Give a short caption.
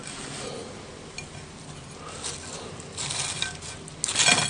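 Tableware and food being handled at a table: scattered soft clinks, taps and rustles.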